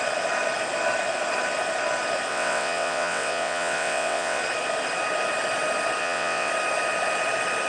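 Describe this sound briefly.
Craft heat tool running steadily, blowing hot air onto a card to dry wet watercolour ink: an even whir of rushing air with a steady motor whine.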